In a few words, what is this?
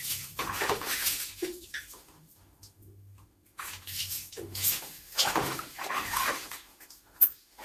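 water splashing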